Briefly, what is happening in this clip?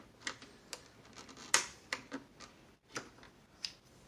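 Irregular clicks and light knocks of fingers working a switch and its knob on the front of a Zenith tube radio.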